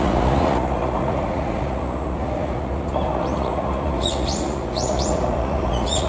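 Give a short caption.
The depot switcher's diesel engine running with a steady low hum throughout.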